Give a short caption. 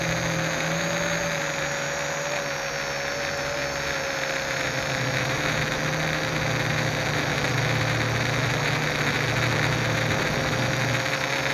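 Multirotor drone's electric motors and propellers running in flight, heard from the onboard camera: a steady buzzing whine whose pitch drifts slightly up and down over a broad rushing noise.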